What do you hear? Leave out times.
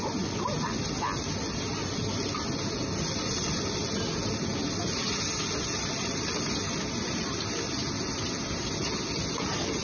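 Stir-frying in a wok over a gas flame: a steady sizzle of food in hot oil, with the metal ladle knocking and scraping against the wok again and again.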